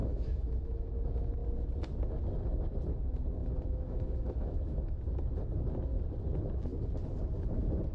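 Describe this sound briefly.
Shonan Monorail car running at speed, heard from inside: the steady rumble of its rubber-tyred suspended train.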